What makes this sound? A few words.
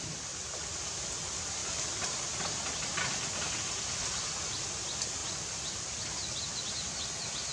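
ambient noise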